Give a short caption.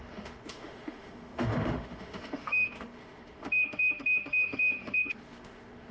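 Washing machine control panel beeping as its buttons are pressed.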